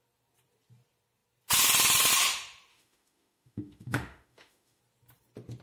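Airsoft AEG split V2 gearbox with a ZCL High Torque motor, 18:1 gears and an M100 spring firing one full-auto burst of about a second on an 11.1 V LiPo, then winding down. Quieter handling clicks follow as the battery's T-plug connector is worked and pulled apart.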